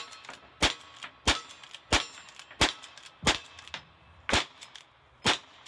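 Lever-action rifle firing a rapid string of eight shots, roughly one every two-thirds of a second, the last two further apart, with steel plate targets ringing after the hits.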